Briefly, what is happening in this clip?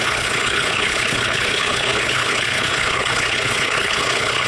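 Freshly repaired diesel engine idling steadily on a test run, judged sound and free of vibration.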